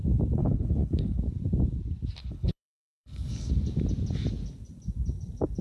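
Wind buffeting the microphone: a gusty low rumble. About three seconds in it breaks off into a moment of dead silence, then resumes.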